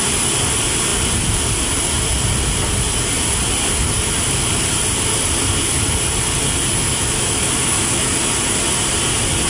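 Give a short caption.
Steady machinery din around a C-5 cargo aircraft: a constant rushing noise with a thin, unchanging high whine, like aircraft ground power equipment running.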